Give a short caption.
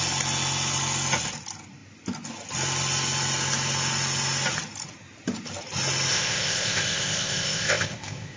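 ZOJE buttonhole sewing machine stitching buttonholes one after another.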